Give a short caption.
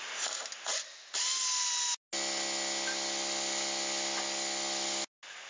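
A power tool spins bolts out of the brace between the engine and the transmission, heard in short edited pieces. A few light clicks come first.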